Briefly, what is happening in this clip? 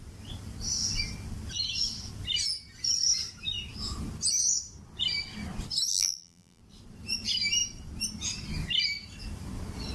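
Rainbow lorikeets and galahs calling in the background: many short, high chirps and calls in quick, irregular succession.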